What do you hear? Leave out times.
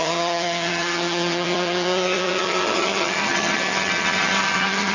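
Fiat 128 race car's 1.1-litre four-cylinder engine heard from inside the cabin, running hard at high revs, its pitch climbing slowly.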